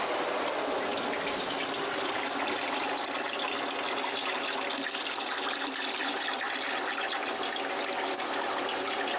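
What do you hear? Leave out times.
Flush pump running with a steady hum as water from the return hose gushes and splashes into a plastic bucket, circulating descaler through a marine engine's raw-water cooling system.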